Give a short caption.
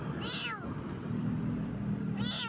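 Frightened kitten meowing in distress.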